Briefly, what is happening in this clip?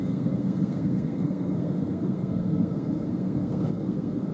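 McDonnell Douglas MD-11's Pratt & Whitney turbofans at takeoff thrust, heard from the cabin beside the wing engine during the takeoff roll.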